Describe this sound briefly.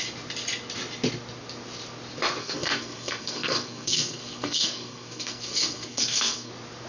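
Handling noise on a workbench.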